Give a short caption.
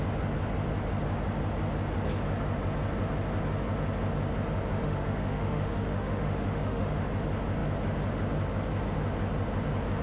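Sri Lanka Railways Class M6 diesel locomotive engine idling steadily, recorded close beside its engine compartment: an even, low, pulsing engine beat with a constant hum.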